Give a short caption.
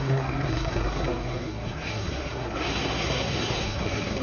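Class 37 diesel locomotive approaching under power, its English Electric V12 engine growing steadily louder, with a thin high whine over the engine note.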